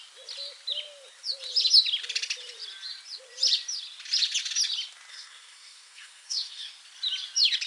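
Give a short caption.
Several garden songbirds chirping and singing at once, a busy mix of quick high notes and trills.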